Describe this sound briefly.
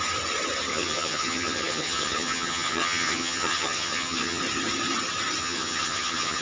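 Steady rush of flowing river water.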